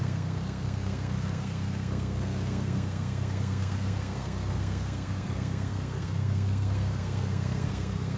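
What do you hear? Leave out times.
A 25 hp outboard motor on an aluminium jon boat running steadily at low speed, a constant low hum that neither rises nor falls.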